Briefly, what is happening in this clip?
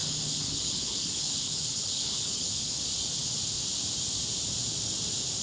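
Steady, unbroken high-pitched chorus of insects droning.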